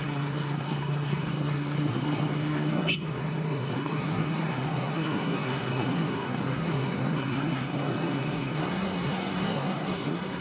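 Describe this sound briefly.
Honda 125 motorcycle's single-cylinder engine running steadily under way.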